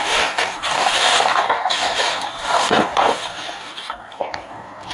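Plastic packaging rustling and crinkling as stand-fan parts are unwrapped and handled, with two sharp knocks about two and a half seconds in.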